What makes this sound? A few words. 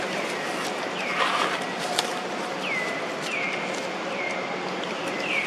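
animal calls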